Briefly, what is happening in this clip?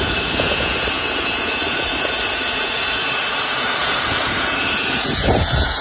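Hair dryer running steadily: a continuous blowing hiss with a faint high whine, and a few soft knocks from handling.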